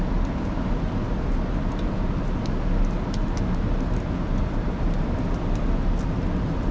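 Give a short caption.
A steady rushing noise, even and unbroken, with a few faint scattered clicks on top.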